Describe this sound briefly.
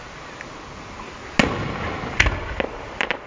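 Aerial firework shells bursting.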